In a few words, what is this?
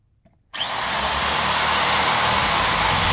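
electric drill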